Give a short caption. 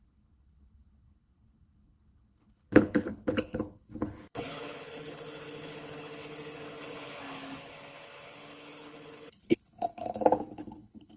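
Clicks and knocks of tongs, a plastic tub and a blender jar as melon chunks are loaded.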